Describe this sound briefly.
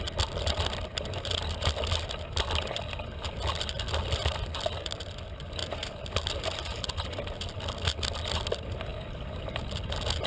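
Felt carbon 29er mountain bike ridden fast along a dirt trail: a steady rushing noise with a low rumble, and a constant patter of small clicks and rattles from the tyres and bike over the ground.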